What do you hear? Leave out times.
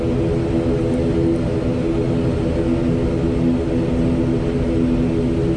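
ATR 72-600's twin turboprop engines and propellers running steadily as the aircraft taxis on the ground, heard from the cockpit as an even drone with several steady humming tones over a low rumble.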